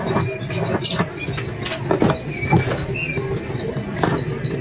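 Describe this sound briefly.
Hammer driving nails into plywood.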